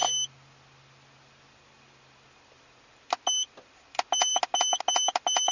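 Handheld Centech OBD-II code scanner beeping as its keypad buttons are pressed, each beep with a small click. There is a single short beep about three and a half seconds in, then a quick run of short beeps, several a second, as the arrow key is pressed repeatedly, ending in a longer beep near the end.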